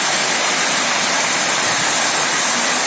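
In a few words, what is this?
stream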